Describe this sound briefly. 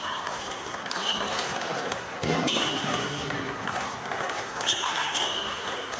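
Table tennis practice: celluloid-type ping-pong balls clicking off rackets and tables in quick succession, with frequent short high squeaks of sneakers on the wooden gym floor, echoing in a large hall.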